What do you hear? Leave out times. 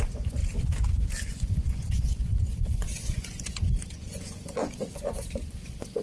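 Rustling, crackling and scraping of dry leaves, soil and a seedling's root wrapping as they are handled by hand, with dull bumps now and then.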